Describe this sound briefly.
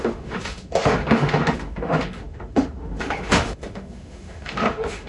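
De'Longhi espresso machine being handled and set in place on a countertop: an irregular string of knocks, clunks and rubbing sounds.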